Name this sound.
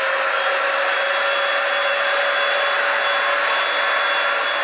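vacuum cleaner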